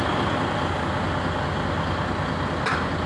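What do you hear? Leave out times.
Volvo FH16 550's 16-litre straight-six diesel idling steadily, heard from inside the cab.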